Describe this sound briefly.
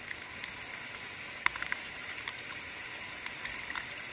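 Steady rushing of a waterfall pouring into a pool, with a few sharp ticks of splashing water.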